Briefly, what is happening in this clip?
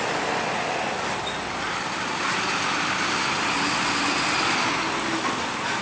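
Heavy box truck rolling slowly over a railway level crossing amid mixed traffic, its engine and tyres giving a steady rumble.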